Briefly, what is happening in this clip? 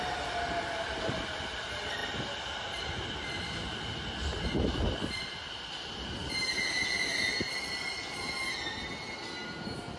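JR E233-5000 series electric train braking into a platform: its traction motors' whine falls in pitch as it slows, and the brakes squeal as it draws to a stop.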